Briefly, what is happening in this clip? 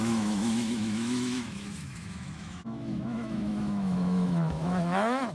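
Off-road race buggy engines revving hard, the pitch climbing and dropping again and again as they accelerate and shift gears.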